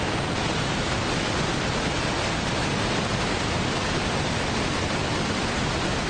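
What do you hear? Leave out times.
Mountain waterfall and white-water stream rushing steadily: a loud, even noise of falling and cascading water that holds without a break.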